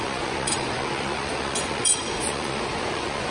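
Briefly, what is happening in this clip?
Carabiners and a metal rigging plate clinking together in the hands, about six short sharp clinks.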